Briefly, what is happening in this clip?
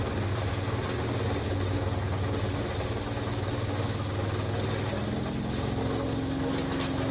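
Heinola 1310 ES mobile wood chipper running steadily under load as it chips whole logs fed in by a crane grapple: a heavy, continuous mechanical drone with a tone that comes and goes a few times.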